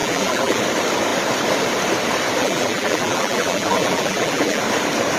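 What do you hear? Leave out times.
Steady rush of a waterfall cascading over rocks: an even, unchanging hiss of falling water.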